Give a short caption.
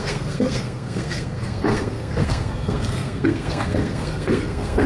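Footsteps on concrete stairs with irregular scuffs and knocks, plus phone handling noise.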